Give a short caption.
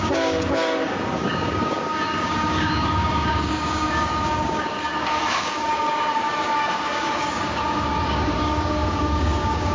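Florida East Coast Railway freight train passing close, its lead diesel locomotive holding a long, steady horn blast.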